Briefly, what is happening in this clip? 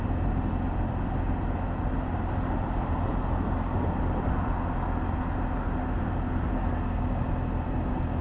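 BMW R 1200 GS Adventure motorcycle's flat-twin engine running at low road speed under wind and road noise.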